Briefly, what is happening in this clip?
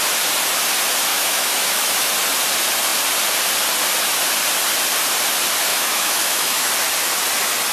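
Waterfall rushing down stepped rock ledges.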